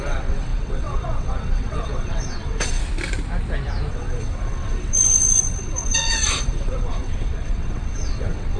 In the shade under a tree, Traffic Sound, Hot weather, Tourist
Kaohsiung City, Taiwan, 14 May 2014